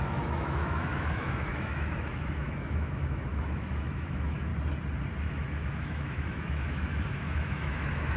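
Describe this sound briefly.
Steady low background rumble.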